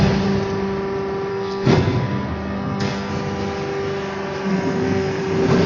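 Hydraulic fly ash brick press running with a steady hum. Two sharp metal clanks come just after the start and about one and a half seconds in, as the press head and mould lift off the pressed bricks.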